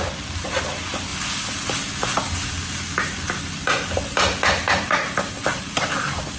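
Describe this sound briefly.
Fried rice sizzling in a frying pan while a spatula scrapes and taps against the pan, stirring and turning it, in irregular strokes.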